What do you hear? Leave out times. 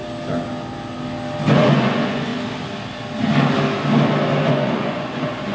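Apple washing elevator and crusher running, grinding apples into pulp for juice.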